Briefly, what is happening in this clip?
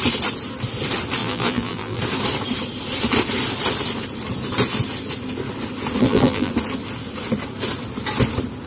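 Plastic wrapping rustling and crinkling as it is handled and pulled open by hand, with cardboard packing scraping and being pulled out; irregular crackles throughout.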